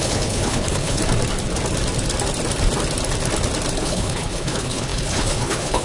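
Usha sewing machine running steadily, stitching through a band of elastic.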